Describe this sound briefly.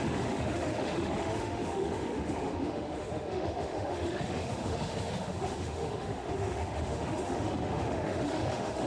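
Freight cars of a passing freight train, covered hoppers and tank cars, with their steel wheels rolling on the rails in a steady loud rumble.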